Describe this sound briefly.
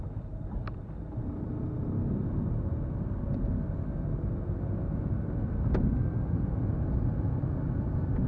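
Car being driven, a steady low rumble of engine and tyres.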